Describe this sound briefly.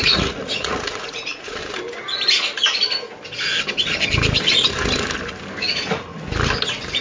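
Zebra finches bathing in shallow water dishes: wings fluttering and splashing in the water, with short chirping calls throughout.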